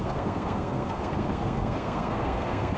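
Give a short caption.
Wind buffeting the dashcam microphone on a slowly moving vehicle: a steady low rumble with no let-up.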